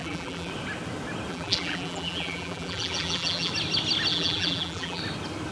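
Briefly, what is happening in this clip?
Wild songbirds singing over steady outdoor background noise, with several bursts of rapid high trills and chirps.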